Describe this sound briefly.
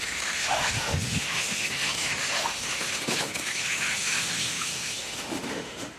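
Die-cast toy cars rolling down gravity race track.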